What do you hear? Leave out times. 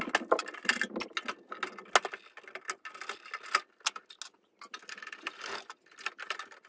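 Fast-forwarded sound of a microwave oven being taken apart by hand: a rapid, jumbled run of clicks, ticks and clinks from screws, screwdriver and sheet-metal parts.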